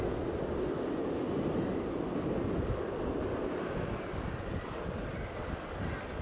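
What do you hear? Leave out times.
Wind buffeting the microphone over the steady rush of surf breaking on a rocky shore. The noise stays even throughout.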